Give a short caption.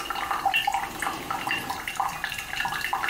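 Thin stream of hot water from a gooseneck kettle poured onto the coffee bed in a pour-over dripper.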